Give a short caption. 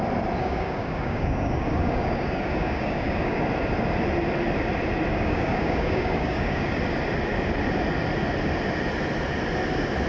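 E7-series Shinkansen train running in alongside the platform and slowing toward a stop. Its steady running rumble swells as it passes close, under a faint electric whine that slowly falls in pitch as it decelerates.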